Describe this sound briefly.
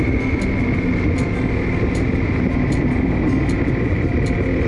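Motorcycle at highway cruising speed: steady wind rush and engine noise picked up by a camera mounted on the bike, with a constant high whine.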